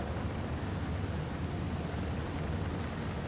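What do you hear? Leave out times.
Motorboat engine running steadily under way, a continuous low rumble, with wind buffeting the microphone.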